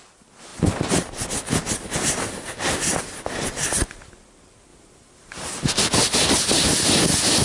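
Close rubbing and handling noise right on the action camera's housing and microphone as the camera is wiped off and handled, wet with coolant. It comes in two scratchy stretches, the first starting about half a second in, the second starting past the middle and stopping just before the end.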